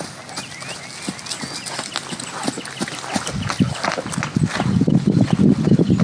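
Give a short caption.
Horse's hooves pounding on dry dirt as the horse moves quickly around the pen on a lead rope.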